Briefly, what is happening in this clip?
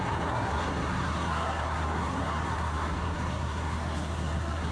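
Massey Ferguson tractor engine running steadily while pulling a Standen Cyclone beet harvester.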